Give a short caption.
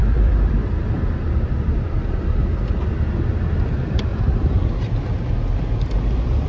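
Car driving slowly on a wet, icy road, heard inside the cabin: a steady low rumble of engine and tyres, with a few faint clicks.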